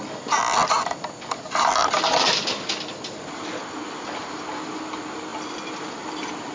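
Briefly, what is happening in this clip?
Hand work with metal construction tools.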